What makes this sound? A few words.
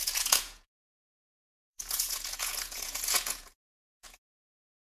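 foil wrapper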